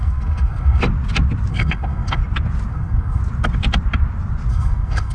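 Scattered light metallic clicks and knocks of hand work on a Jeep Wrangler's wheel hub and brake rotor, with a denser cluster of clinks near the end as parts are picked from a metal tray, over a steady low rumble.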